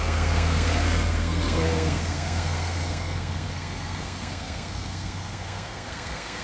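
A small truck passing close on a wet road: a low engine hum with tyre hiss, loudest about half a second in and then fading as it moves away, with more traffic swishing by on the wet road.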